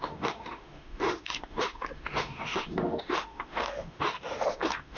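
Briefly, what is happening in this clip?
Close-miked crunching and chewing of crushed, powdery frozen ice coated in matcha powder: a rapid, irregular run of crisp crunches with bursts of denser chewing.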